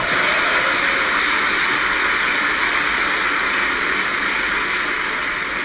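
Large crowd applauding steadily, a dense even clapping that eases off near the end.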